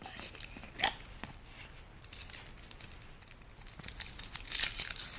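Foil wrapper of a tablet being torn and peeled open by hand: a run of small, high crackles of tearing foil, thickening and growing louder toward the end.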